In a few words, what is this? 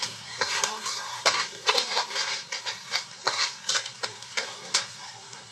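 frying pan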